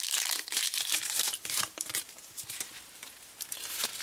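Foil Pokémon trading-card booster pack being torn open and its wrapper crinkled, busiest in the first second, then a few scattered crackles that die away.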